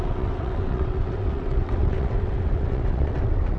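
A vehicle driving on a road, heard from on board. There is a steady low rumble of engine and tyres, and a steady hum that drops away about two and a half seconds in.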